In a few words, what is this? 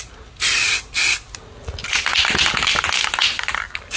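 spray can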